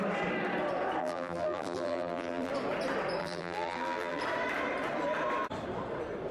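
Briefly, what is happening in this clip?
Basketball gym sounds.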